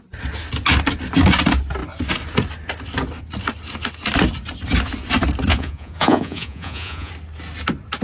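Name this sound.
hammering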